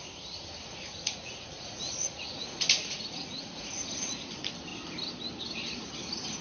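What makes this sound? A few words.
leaves rustling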